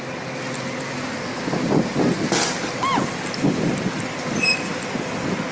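Wind on the microphone and the low steady hum of a bus engine, heard from the open top deck of a moving sightseeing bus. Brief indistinct voices come in around the middle, with a click and a short falling chirp.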